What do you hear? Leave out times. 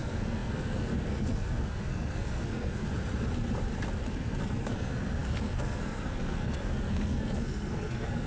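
Car driving at a steady speed.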